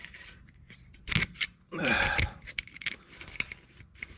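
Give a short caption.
Steel hand tools scraping and clinking on a truck's rear axle nut, with scattered sharp metal knocks, as a screwdriver driven with vice grips works the nut loose.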